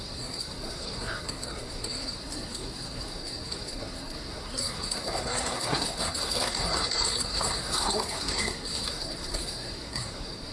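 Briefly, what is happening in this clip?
A steady, high-pitched night chorus of crickets and other insects.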